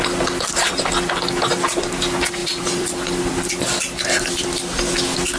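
Close-up eating sounds of someone eating syrup-soaked gulab jamun: many quick wet smacks, squishes and clicks of lips and chewing, and of the soft sweet being pulled apart by fingers. A steady low hum runs underneath.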